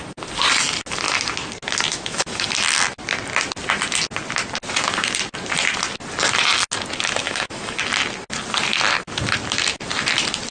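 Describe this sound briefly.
Hardened plaster-clay shell cracking and crunching as hands squeeze and knead the soft clay beneath it.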